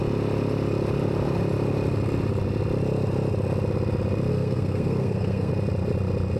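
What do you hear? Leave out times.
1978 Yamaha TT500's single-cylinder four-stroke engine running hard in a dirt flat-track race, heard from on board the bike, its pitch rising and falling as the rider works the throttle through the turns.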